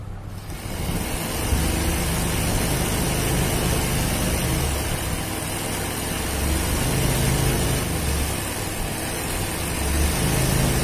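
Electric embroidery machine running fast as it sews satin-stitch petals into hooped fabric. It picks up speed about half a second in, then surges and eases several times as the stitching goes on.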